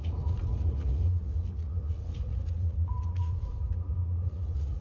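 Steady deep rumbling drone, with a faint ringing ping at the start and again about three seconds in.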